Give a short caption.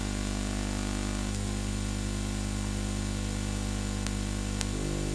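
Steady hum and hiss with scattered faint clicks: background noise on the transfer of a silent film, with no sound of its own.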